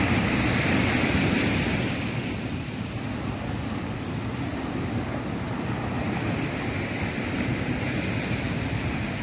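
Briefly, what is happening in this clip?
Indian Ocean surf on a sand beach.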